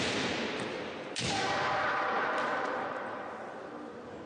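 Two sharp cracks of kendo strikes, bamboo shinai hitting, about a second and a half apart. The second is followed by a loud kiai shout that rings on in the hall.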